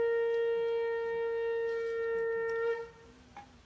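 Conch shell (shankha) blown in one steady, loud note lasting about three seconds, starting and stopping sharply.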